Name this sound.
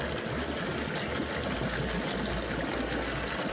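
stream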